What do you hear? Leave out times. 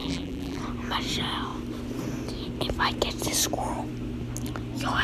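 A boy whispering in short bursts over a steady low hum.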